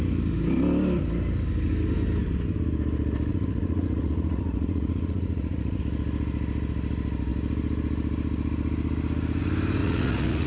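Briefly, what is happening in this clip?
KTM 950 Super Enduro's V-twin engine running under way on a dirt trail.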